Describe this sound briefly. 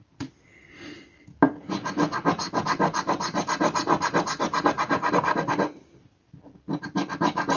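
A coin scraping the silver coating off a paper scratch-off lottery ticket.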